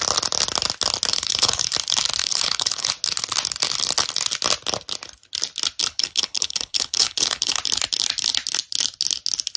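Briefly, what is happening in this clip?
Long false fingernails rapidly tapping and scratching on a glossy plastic phone case.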